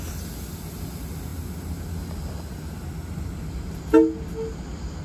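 Steady low rumble of a train, with a short horn toot about four seconds in: one brief two-note blast followed by a shorter second one.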